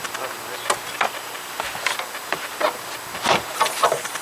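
A few sharp knocks and clicks over faint outdoor background, the loudest about three seconds in; the sound then cuts off abruptly to dead silence.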